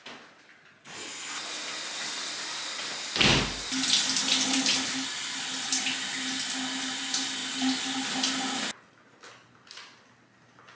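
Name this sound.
shower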